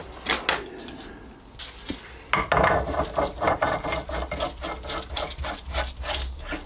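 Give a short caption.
Rapid metal clicking and scraping as a threaded valve part is screwed by hand into a cast clack valve housing held in a bench vice, the threads running a little tight.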